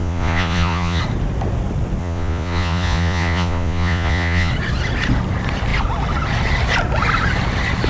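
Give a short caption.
Steady low rumble of wind and water around a kayak.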